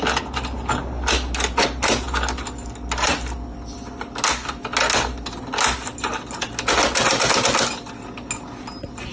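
Freshly installed brass mortise lock being worked with its key: sharp metallic clicks as the cylinder turns and the bolt and latch throw and retract. Near the end comes a quick run of about eight clicks in a second.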